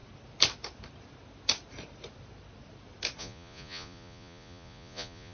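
Small craft scissors snipping through kraft cardstock: about five short, sharp snips, roughly a second apart.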